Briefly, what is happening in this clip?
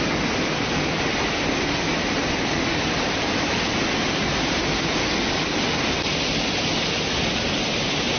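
Steady, even rush of a small waterfall cascading over rocks into a pool.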